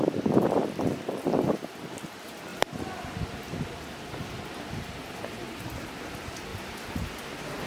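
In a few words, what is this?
rain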